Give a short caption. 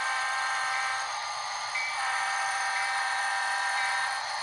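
Sound-equipped HO scale Bachmann SD40-2 model diesel sounding its horn from its small onboard speaker in the grade-crossing pattern: two long blasts, a short one and a long one, over the decoder's running engine sound.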